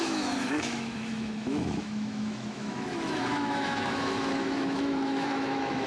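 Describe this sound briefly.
GT3 race car engines at racing speed.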